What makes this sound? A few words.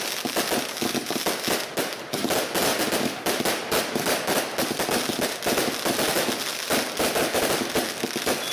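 fireworks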